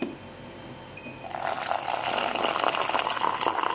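Two light knocks, then, about one and a half seconds in, hot water starts pouring in a thin stream from a stainless steel vessel into a plastic jug and runs on steadily as it fills over Milo powder.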